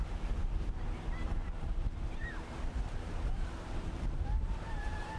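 Wind buffeting the microphone over steady surf, with a faint steady hum that fades out a few seconds in.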